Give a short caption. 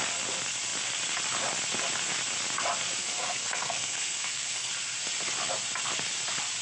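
Diced pork sizzling in a hot stainless steel pan with a steady frying hiss. Occasional sharp clicks come from a cooking spoon knocking and scraping the pan as the meat is stirred.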